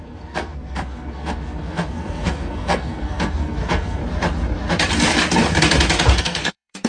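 Epson inkjet printer printing a page: a low steady motor hum with a regular tick about twice a second as the print head moves, then a louder, noisier stretch as the page feeds out, cut off suddenly near the end.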